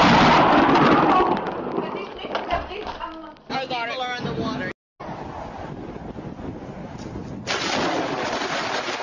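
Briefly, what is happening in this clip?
Thunder from close lightning strikes.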